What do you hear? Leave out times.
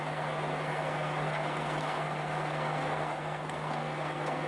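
Blanchard No. 11-16 rotary surface grinder running under power: a steady low hum with an even mechanical whir over it and a few faint clicks.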